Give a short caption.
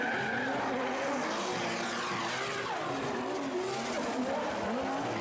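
Two drift cars, a Nissan S15 and a Toyota JZX100, sliding in tandem: the engines rev up and down in quick swings over the squeal of the rear tyres.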